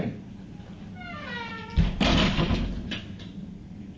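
An interior door swinging shut: a brief falling squeak, then a heavy thud as it closes about two seconds in, followed by a few faint clicks of the latch.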